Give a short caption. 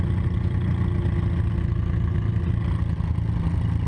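Demolition derby car engine running loudly, heard from a camera mounted on board, revved up and back down several times.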